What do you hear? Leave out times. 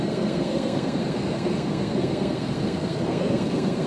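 Steady rush of air over the canopy of an ASW 27 glider flying fast, heard from inside the cockpit.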